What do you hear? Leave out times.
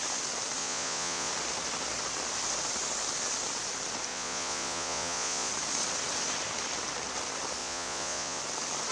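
Steady rain falling on a wet road and roadside trees: an even, unbroken hiss.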